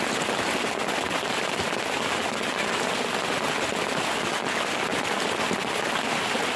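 Steady rain falling onto the open water of a reservoir, a dense hiss with many separate drops heard hitting close by.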